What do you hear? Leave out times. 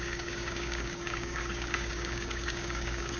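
Microwave oven running with a steady hum while it cooks an iPhone 6 inside.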